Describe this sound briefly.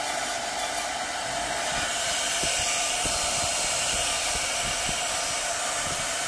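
Rotary CNC router's high-speed spindle whining steadily as its bit cuts into a turning wooden pillar blank.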